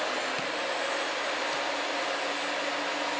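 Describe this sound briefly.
RIDGID 535 pipe threading machine running steadily, its universal motor giving a constant whine as it spins the pipe while threads are cut.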